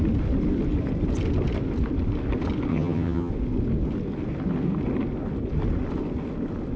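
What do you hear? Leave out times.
Wind buffeting the microphone during a mountain-bike ride on a dirt trail, a steady low rumble with scattered clicks and rattles from the bike.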